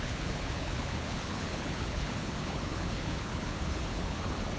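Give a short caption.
Whitewater rapids of the upper Kern River rushing.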